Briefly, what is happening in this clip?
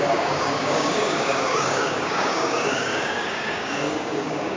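Several electric RC racing cars running laps together, their motors whining up and down in pitch as they speed up and brake into the corners.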